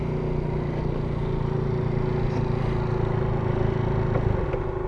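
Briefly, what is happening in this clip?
Small GY6 four-stroke scooter engine running under way, its pitch rising and falling several times as the scooter accelerates and slows.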